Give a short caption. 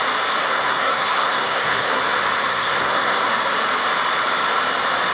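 Two electric twin-head car polishers running, their foam pads working the paint of a car's hood: a steady, unbroken whir with faint steady tones in it.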